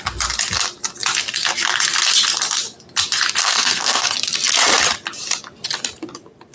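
Foil wrapper of a Pro Debut baseball card pack crinkling and tearing as it is ripped open by hand, in two long stretches of crackling, then a few lighter crackles as the cards are slid out.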